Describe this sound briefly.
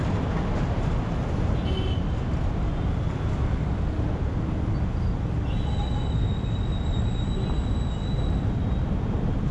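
Road and traffic noise heard from a car driving along a city highway: a steady, deep rumble of tyres, engine and wind.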